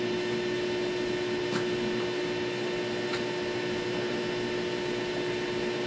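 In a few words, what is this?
electrical hum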